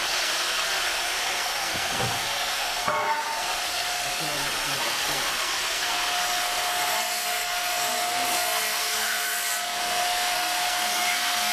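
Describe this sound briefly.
Angle grinder running continuously against a galvanised steel brace bar, grinding the zinc coating off ahead of welding.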